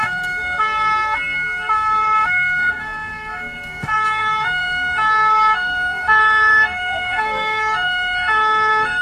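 French two-tone police siren, alternating steadily between a high and a low note about every half second.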